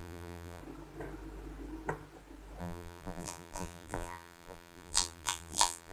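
Kitchen knife tapping and chopping on a plastic cutting board while cutting spring onions: a few faint ticks, then three sharper chops close together near the end.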